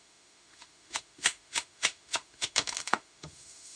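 A tarot deck being shuffled in the hands: a run of about ten sharp card snaps starting about a second in, coming faster toward the end, then a brief softer rustle.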